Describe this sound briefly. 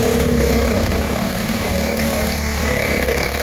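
An engine running steadily at an even pitch, coming in suddenly and loud.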